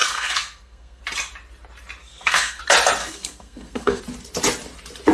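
Packing tape pulled off a handheld tape dispenser onto cardboard boxes, with the boxes handled, in a series of short rasping bursts.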